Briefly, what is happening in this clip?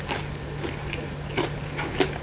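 A person biting and chewing a slice of Domino's Classified Chicken pizza with chili cheese burst crust, close to the microphone: small crunches and chewing clicks come irregularly all the way through.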